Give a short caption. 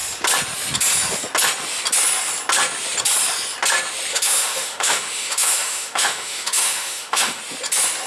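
Home-made twin-cylinder compressed-air locomotive, its cylinders made from tractor hydraulic rams and fed through spool valves, exhausting air as it runs.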